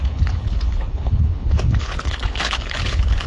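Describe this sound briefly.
Plastic packaging crinkling and tearing, with scattered short rustles and clicks, as a new belt tensioner pulley is unpacked from its box and bag.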